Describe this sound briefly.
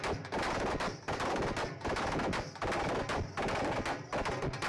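Dhol drums beaten in a fast, dense rhythm, very loud and overloading the recording.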